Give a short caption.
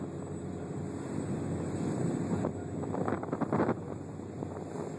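Lobster boat's engine running steadily under way in heavy seas, with strong wind buffeting the microphone and the rushing wash of the hull through the waves. A few sudden louder gusts come and go.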